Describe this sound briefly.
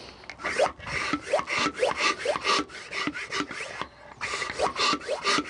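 Hand blow-out pump being worked in quick strokes to blast dust out of a hole drilled in concrete, cleaning it for a chemical-resin rebar anchor.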